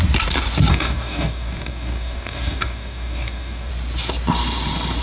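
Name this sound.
plastic case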